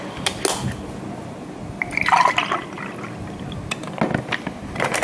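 A milky drink being poured into a drinking glass, filling it. A few sharp knocks sound, the loudest right at the start and about three and a half seconds in.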